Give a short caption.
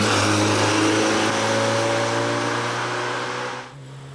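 Fiat 125p rally car's four-cylinder engine revving hard as the car drives past, heard in several cut-together passes.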